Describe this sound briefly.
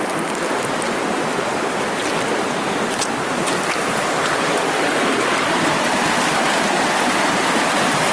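Small creek rushing over rocks and under fallen logs.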